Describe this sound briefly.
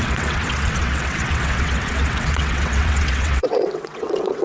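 Wind buffeting the microphone over the steady wash of small waves lapping at the water's edge, with a few faint ticks.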